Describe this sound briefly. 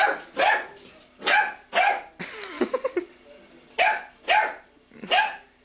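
Chocolate Labrador puppy barking repeatedly: about nine sharp barks at uneven intervals.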